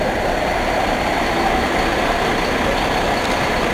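Fire truck's diesel engine running steadily, a loud low rumble with a faint high whine above it.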